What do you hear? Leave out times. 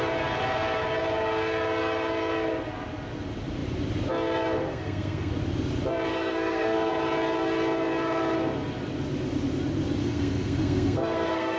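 A GE AC44CW freight locomotive's air horn sounds a chord in long and short blasts, the grade-crossing warning pattern of long, long, short, long.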